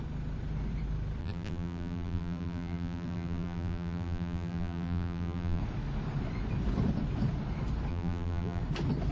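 Vehicle engine running with a steady low rumble, heard from inside the cab, with a couple of light clicks about one and a half seconds in and near the end.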